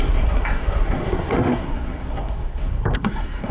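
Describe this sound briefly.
A steady low rumble with a few short knocks and clicks.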